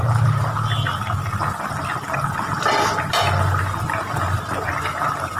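A pot of chicken stew simmering, the broth bubbling. There are a couple of faint clicks about two and a half seconds in.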